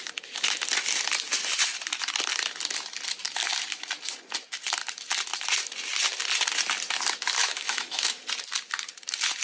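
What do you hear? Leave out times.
Strips of small zip-lock plastic bags filled with diamond painting drills crinkling and crackling as they are handled and shuffled, a continuous run of rustling with many sharp little crackles.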